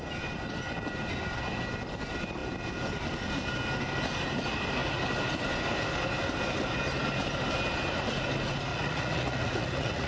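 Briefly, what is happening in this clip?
Metra diesel commuter train running past on the station tracks.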